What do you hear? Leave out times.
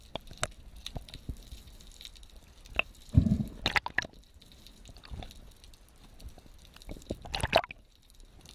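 Underwater sound as picked up by a diver's camera: scattered sharp clicks and pops, with a few louder low surges of water and bubble noise.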